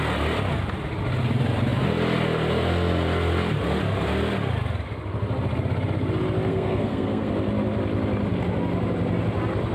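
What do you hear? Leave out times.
Yamaha Mio Sporty scooter's single-cylinder four-stroke engine running as it rides off slowly.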